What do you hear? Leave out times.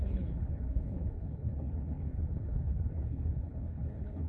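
Steady low road and engine rumble inside a moving car's cabin, with faint talk from the occupants.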